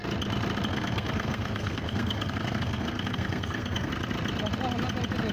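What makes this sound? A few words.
paramotor engine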